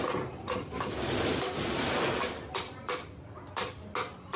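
Hammer blows on metal, each a sharp ringing strike, coming unevenly at first and then settling into a steady rhythm of about two to three blows a second from about halfway in.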